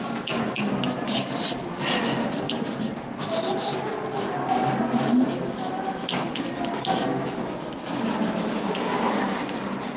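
Chalk writing on a blackboard: short scratchy strokes, with a few sharp taps of the chalk against the board.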